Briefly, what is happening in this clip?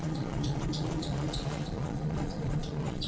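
Electric sewing machine stitching at a steady speed, its motor humming under fast needle clicks as the needle punches through a paper practice sheet.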